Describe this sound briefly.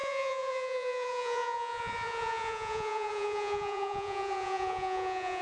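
Federal Signal 2001-130 rotating 12-port electromechanical warning siren sounding a fast wail.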